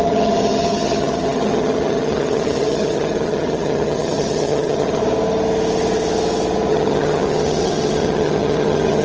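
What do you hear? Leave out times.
Keihan electric train standing at the platform, its underfloor equipment running with a steady hum.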